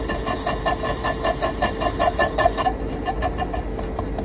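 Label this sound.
scraping tool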